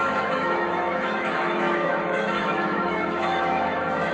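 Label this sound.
church bell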